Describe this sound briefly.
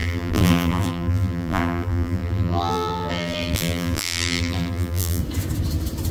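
Plastic spice shaker jars being handled: four sharp clicks and knocks.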